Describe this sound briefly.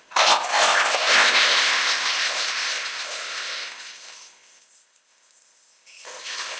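3D-printed SkeeRide 2 RC snowmobile driving over snow.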